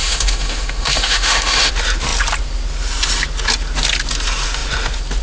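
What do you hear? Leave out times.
Bare hands scraping and digging into wet, muddy privy soil, with irregular scrapes and crumbling dirt, over a low steady hum.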